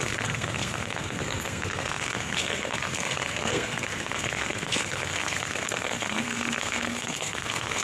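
Steady rain falling, an even patter of many drops on the wet road and surroundings.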